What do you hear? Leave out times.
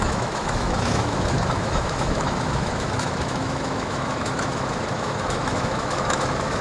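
Antique tractor engine running steadily as the tractor drives slowly past at parade pace.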